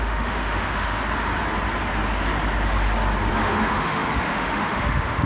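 Road traffic on a town street: a vehicle passing that swells and fades, with a low wind rumble on the microphone and a brief low thump near the end.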